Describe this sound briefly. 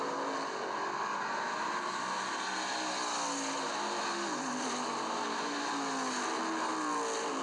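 Racing car engines at high revs, their pitch climbing and dropping again and again as cars accelerate, shift and pass, over a steady hiss.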